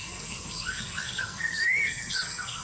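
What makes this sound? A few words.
songbird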